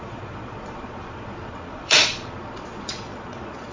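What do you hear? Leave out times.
Metal spoon and fork clinking and tapping against a ceramic plate while cutting and scooping food.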